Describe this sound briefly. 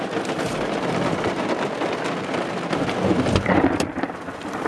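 Heavy rain pelting a car's roof and windows during a thunderstorm, heard from inside the car as a dense, steady patter.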